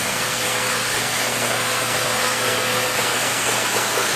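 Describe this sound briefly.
A blower pushing air through a hose into a handmade wooden air engine as it runs.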